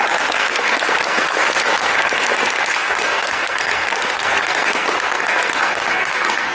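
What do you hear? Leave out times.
Audience applauding.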